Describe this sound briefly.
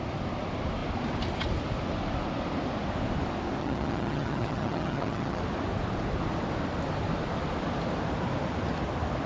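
Steady rush of river water flowing over rocks.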